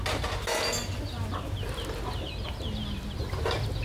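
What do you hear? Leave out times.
A plastic fine-tooth comb scraping through hair and over the scalp, lifting dandruff flakes, in short scratchy strokes with sharp clicks.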